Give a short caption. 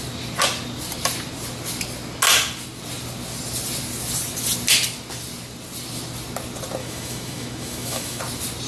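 Plastic clicks and clacks of a Cuisinart sandwich maker's lid being lowered and its front latch snapped shut: a few sharp clicks.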